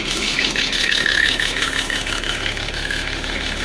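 Turbocharged diesel engine of a rat-rod truck idling steadily with an even clatter, swelling slightly about a second in.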